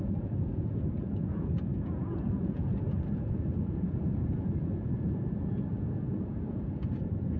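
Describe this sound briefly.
Airbus A320-family jet airliner's engines at takeoff thrust, heard from inside the passenger cabin: a loud, steady low rumble and rush through the takeoff roll and climb-out.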